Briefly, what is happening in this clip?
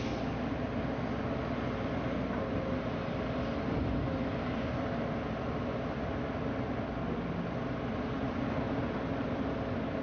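Diesel engines of a Sumitomo SH210 hydraulic excavator and a ten-wheel dump truck running steadily together while the excavator's bucket pushes on the truck's raised dump bed.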